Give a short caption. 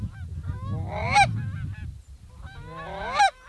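Canada geese honking.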